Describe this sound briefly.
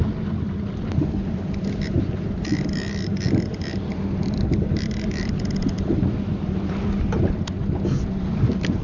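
Inflatable fishing boat's engine running with a steady low hum.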